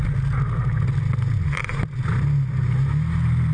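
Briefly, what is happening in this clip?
ATV engine running on a trail ride, its pitch rising and falling with the throttle.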